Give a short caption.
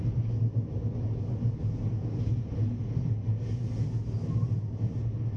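Electric multiple-unit train running at speed, heard from just behind the driver's cab: a steady low rumble of wheels on rail and running gear.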